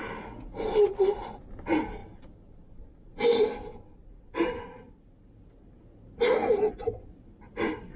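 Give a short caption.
A man breathing hard.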